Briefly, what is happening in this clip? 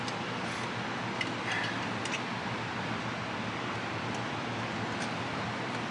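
Steady hiss of garage background noise.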